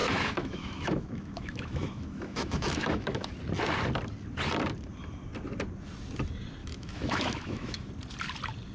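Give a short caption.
Irregular knocks, taps and clatters of a landed bass and fishing gear being handled in a plastic kayak.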